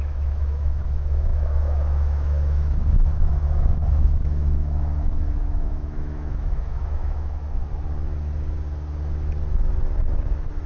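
Cessna F172N Skyhawk single-engine propeller plane flying past while towing a banner: a steady engine and propeller drone, clearer from about three and a half seconds in, over a heavy low rumble.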